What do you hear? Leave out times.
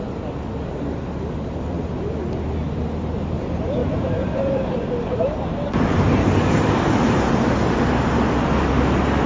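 Toyota Crown police patrol cars rolling past slowly in a line, a steady engine and tyre noise that grows louder.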